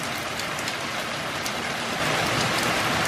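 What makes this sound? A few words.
rain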